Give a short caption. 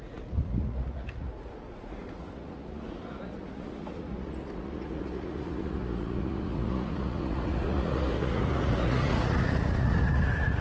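A motor vehicle passing along the street.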